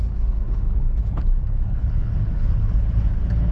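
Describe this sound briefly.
Cab interior of an Isuzu NLR light truck under way: its diesel engine runs steadily under the road and tyre noise, with a few faint clicks here and there.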